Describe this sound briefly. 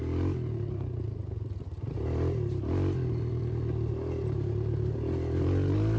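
2019 Kawasaki KLX140's single-cylinder four-stroke engine running under way with no baffle in its exhaust, its pitch rising and falling as the throttle is worked.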